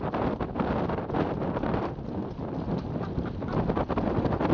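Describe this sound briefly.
Wind buffeting the microphone of a camera on a moving horse cart, loud and gusting, over the beat of a horse's hooves on a dirt track and the rattling of the cart's wheels and shafts.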